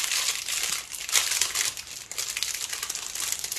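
Clear plastic packaging bag crinkling as it is handled, in irregular crackly bursts, loudest about halfway through.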